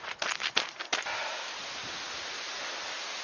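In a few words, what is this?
footsteps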